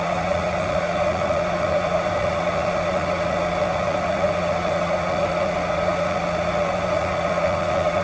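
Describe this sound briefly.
Hair dryer running steadily with a constant whine while a wet kitten's fur is dried.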